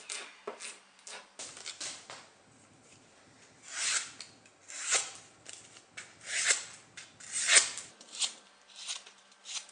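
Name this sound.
cleaver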